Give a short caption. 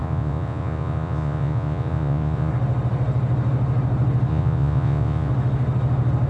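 Railway locomotive running with a steady low drone.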